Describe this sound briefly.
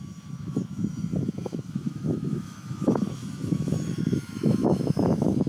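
Wind buffeting the phone's microphone in irregular gusts, over the faint, thin whine of a foam electric RC plane's motor and propeller flying overhead, its pitch sliding slowly as the plane passes.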